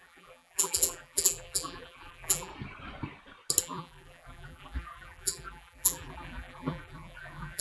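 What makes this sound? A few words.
computer mouse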